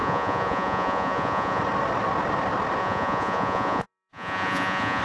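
Steady drone of running industrial machinery, with a few steady tones held under an even hum. It cuts out completely for a moment about four seconds in, then returns unchanged.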